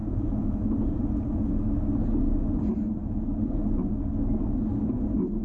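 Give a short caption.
Running noise of an E257 series electric train heard from inside the car: a steady rumble of wheels on rail with a low hum.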